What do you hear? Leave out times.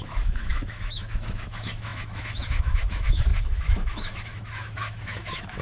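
Several American bully puppies panting, over a steady stream of small quick clicks and crunches.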